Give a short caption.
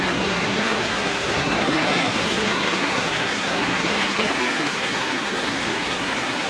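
Rain pouring steadily on a car.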